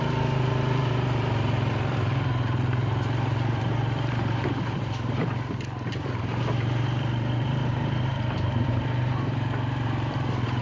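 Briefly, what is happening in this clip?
ATV engine running steadily as it rides along a dirt trail.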